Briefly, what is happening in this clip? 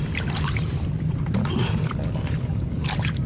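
Hands splashing and sloshing in shallow muddy water.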